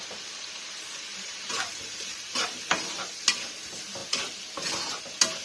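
Wooden spatula stirring and tossing fried chicken pieces and peppers in a wok, a string of scrapes and knocks starting about one and a half seconds in, over a steady sizzle from the hot pan.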